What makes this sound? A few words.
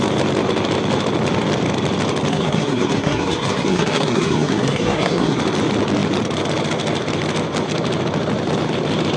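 race car engine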